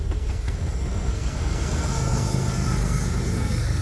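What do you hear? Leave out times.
Double-stack intermodal container well cars rolling past at speed: a steady rumble of steel wheels on the rails with rapid clattering and clicking.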